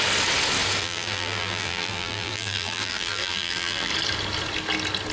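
Coconut milk poured in a stream into a metal pot of ghee-fried onions and spices, a steady splashing pour; a fresh pour starts about two and a half seconds in.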